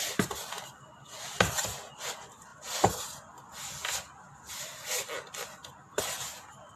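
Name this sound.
spoon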